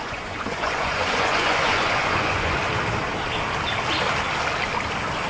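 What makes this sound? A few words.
noise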